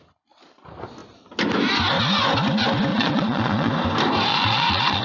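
A short click, then the Ford 2000 tractor's petrol engine cranking on the starter for about four seconds, wanting to start but not catching, before it stops. The engine is hard to start despite fuel reaching the carburettor, which the owner suspects is a carburettor problem.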